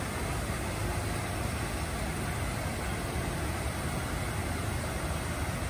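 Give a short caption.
A steady, even rushing noise with no distinct events, holding the same level throughout.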